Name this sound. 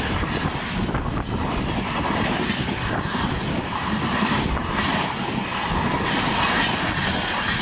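passing train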